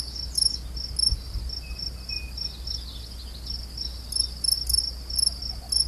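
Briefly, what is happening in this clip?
A cricket chirping at dusk.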